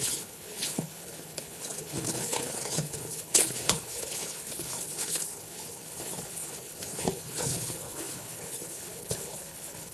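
Courier packaging being cut and torn open by hand: the mailer bag and cardboard box crinkle and rustle, with scattered sharp crackles and clicks that thin out over the last few seconds.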